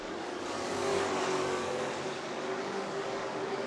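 A field of Sportsman stock cars racing around an asphalt short-track oval. Their engines blend into one steady drone that grows a little louder about a second in.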